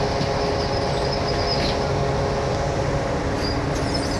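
Steady loud mechanical drone of ramp machinery beside a parked airliner, a constant hum with steady whining tones over a rushing hiss, unchanging throughout.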